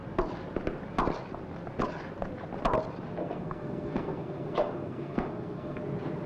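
A series of sharp knocks at an uneven pace, roughly one every half second to a second, with a faint steady hum coming in about three and a half seconds in.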